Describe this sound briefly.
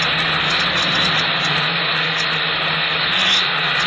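Toy quadcopter's four motors and propellers buzzing steadily in flight, heard loud and close through the drone's own onboard camera microphone, the pitch wavering slightly as the motors adjust.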